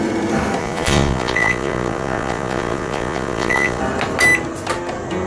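Toshiba ER-PD7 oven-microwave: its door shuts with one sharp knock about half a second in. Then the control panel gives three short high beeps as the 30-minute time is set and start is pressed to bake.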